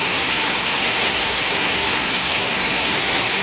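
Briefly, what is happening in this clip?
Band sawmill running steadily, its band blade sawing through a teak log, with the mill's motor under the cutting noise.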